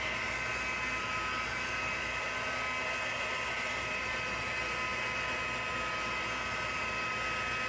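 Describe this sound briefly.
Handheld embossing heat gun running steadily: a constant blowing hiss with a thin steady whine, heating the card's coating until it turns from cloudy to clear and glossy.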